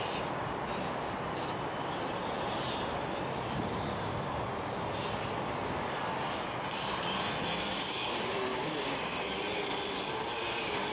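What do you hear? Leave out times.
Motocross bikes running on a dirt track: a steady engine rumble.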